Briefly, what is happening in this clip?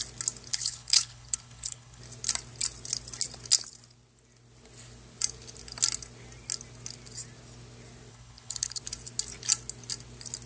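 Ice cubes clinking against a stainless steel dog bowl, with small splashes of water, as a Maltese puppy paws at them. The clinks come in bursts of rapid sharp clicks with short pauses between.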